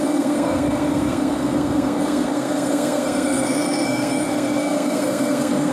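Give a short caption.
Class 350 Desiro electric multiple units coming into the platform: steady rolling of wheels on rail with a steady hum from the train's electric traction equipment.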